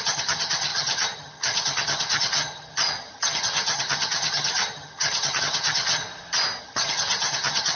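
Rapid mechanical clicking played as part of a dance soundtrack, about ten clicks half a second in bursts of around a second with short pauses between them, and a short high ding twice.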